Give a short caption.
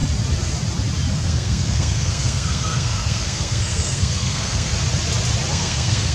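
Steady outdoor background noise: a low rumble with a hiss over it, and a few faint short whistles or chirps scattered through it.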